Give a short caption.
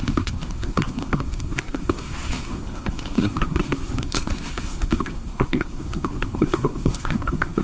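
Close-miked ASMR mouth sounds of inaudible whispering: a dense run of small wet clicks and crackles, with no words that can be made out.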